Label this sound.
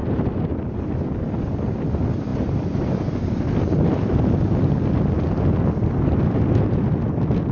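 snowmobile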